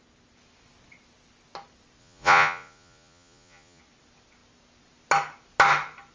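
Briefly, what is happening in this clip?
Hammer blows on a pin punch, driving a stuck pin in the tilting-adjustment gear of a 1950 Wells Index Model 40 milling machine.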